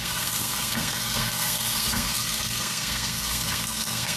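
Diced onion, tomato and capsicum sizzling as they sauté in oil in a nonstick frying pan, with a few light taps of a slotted spatula as they are stirred.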